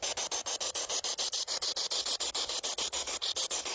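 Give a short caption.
Spirit box (radio-sweeping ghost-hunting device) scanning through stations.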